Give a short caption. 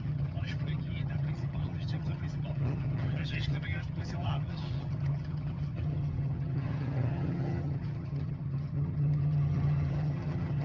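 Fiat Punto 75 ELX's 1.2-litre four-cylinder petrol engine running through an exhaust with the mufflers removed, loud inside the cabin while driving.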